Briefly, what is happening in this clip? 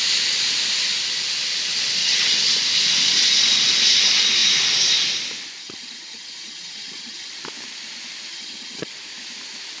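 Lockheed C-130H Hercules's four Allison T56 turboprop engines running at taxi power: a loud, steady hiss and whine.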